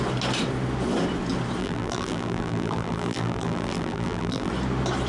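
A 6-inch Dexter boning knife being sharpened: light metallic ticks and scrapes of the blade at an uneven pace, about one or two a second.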